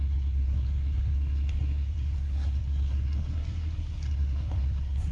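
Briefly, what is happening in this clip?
Off-road vehicle's engine running at low revs during slow rock crawling, a steady low rumble with a few faint clicks.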